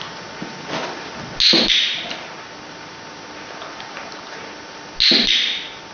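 Handheld dog-training clicker sounded twice, each time a sharp double click with a brief ring: the marker for a correct move, which is followed by a treat.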